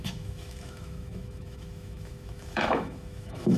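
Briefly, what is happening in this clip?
Metal pump parts and a screwdriver handled on a wooden workbench while a shaft seal is taken out of its seal cover: a series of separate dull knocks and thunks.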